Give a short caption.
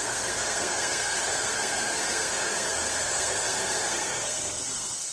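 Steady rushing hiss of an air blower running.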